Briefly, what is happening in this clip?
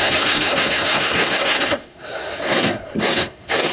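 A small steel vise part rubbed back and forth on a maroon non-woven abrasive pad to scour off grime.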